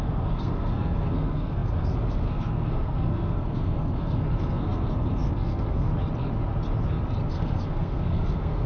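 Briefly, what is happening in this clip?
Steady road and tyre noise with a low engine drone, heard from inside a car's cabin while driving on a highway.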